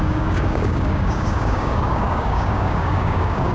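Steady low rumble of outdoor background noise, with a few faint clicks and two faint high chirps near the middle.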